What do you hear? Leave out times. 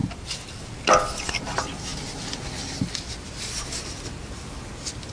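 Ignition coil packs being unplugged and lifted out of a small three-cylinder engine: faint plastic clicks and rattles of connectors and coil bodies.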